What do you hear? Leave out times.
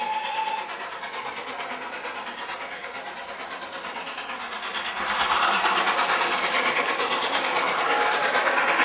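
GWR Castle class four-cylinder 4-6-0 steam locomotive 5029 Nunney Castle approaching with its train.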